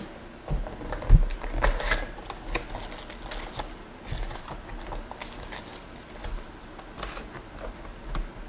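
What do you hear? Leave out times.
Cardboard trading-card boxes and foil card packs being handled and opened by hand: irregular taps and knocks of cardboard on the table with rustling and crinkling of the foil packs.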